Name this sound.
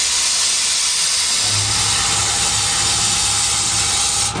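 laser cutter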